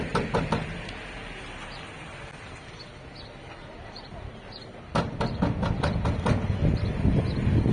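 Two runs of sharp knocks, each about half a dozen in quick succession: one right at the start and one about five seconds in. A low, rough shuffling noise builds after the second run.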